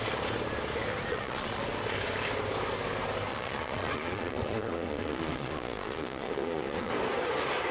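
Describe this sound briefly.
Aerobatic biplane flying overhead: the jet-assisted Taperwing Waco (the Screaming Sasquatch) with a steady engine and propeller drone.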